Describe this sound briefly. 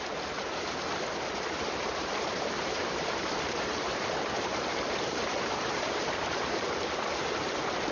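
Steady sound of running, splashing water.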